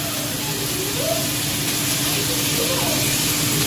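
Steady hiss of food sizzling in a frying pan on the stove.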